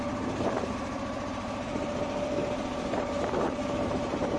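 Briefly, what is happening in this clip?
Fishing boat's engine running steadily under way, a constant hum over rapid even firing pulses.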